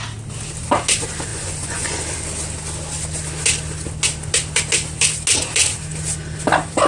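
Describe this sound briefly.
Short clicks and taps from hands adjusting a fabric chicken saddle on a hen.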